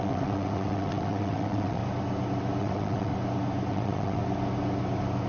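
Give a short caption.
Electrolux LFE10 front-load washing machine running with a steady, even hum during its rinse stages.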